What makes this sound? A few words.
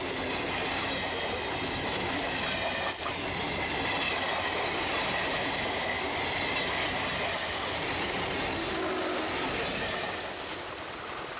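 train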